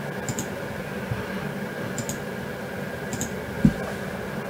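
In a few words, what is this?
mouse click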